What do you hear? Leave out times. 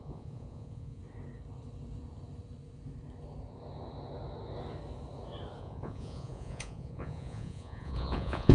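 Steam iron pressed and slid over a cotton waffle-weave towel and fabric, with faint rubbing.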